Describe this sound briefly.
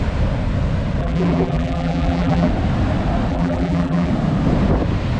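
Strong sea wind buffeting the microphone over the steady rush of breaking surf on a rough-sea day, with a few brief swells of noise.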